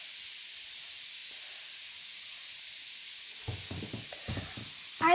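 A bath-bomb-style fizzy ball dissolving in a bowl of water, giving a steady fizzing hiss. A few soft knocks come in during the second half.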